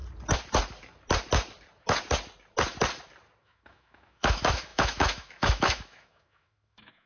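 Pistol fire: four quick pairs of shots about three-quarters of a second apart, a pause of over a second, then a faster string of about seven shots that stops about five and a half seconds in.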